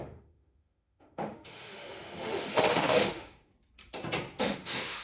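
Cordless drill run against a fibreglass-style body flare in one long burst of about two seconds, loudest near its end as it bites in, then about four quick trigger bursts. This is the drill fastening the flare to the fender, as the self-tapping screws he uses to hold it in place are driven.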